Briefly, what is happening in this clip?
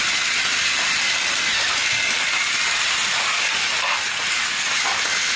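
Motorized toy train running around a plastic track: a steady high whirring rattle.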